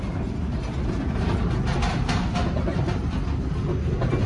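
Tractor engine running under a steady low rumble while the towed trolley's metal body and railings rattle and clatter over a rough road.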